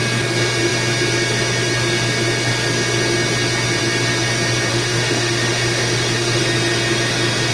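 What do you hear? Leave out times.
Steady, loud drone and hum of electric motor pumps running in a pump house, with several steady tones over a strong low hum.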